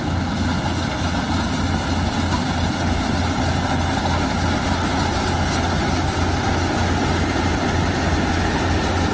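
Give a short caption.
Yanmar AW70V rice combine harvester's engine and machinery running steadily as it harvests, growing louder as it comes closer.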